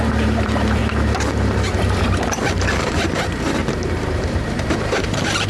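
Vehicle engine running at a steady low drone while driving over a rough dirt track, with frequent knocks and rattles from the body.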